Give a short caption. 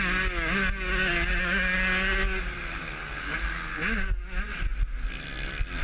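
Husqvarna TC125 two-stroke motocross engine revving hard while riding, its pitch climbing, holding and dropping away again and again as the throttle is opened and shut, with wind buffeting the mounted camera's microphone.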